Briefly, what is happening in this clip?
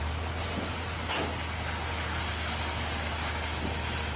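A concrete pump truck's engine drones steadily while the pump delivers concrete through its hose.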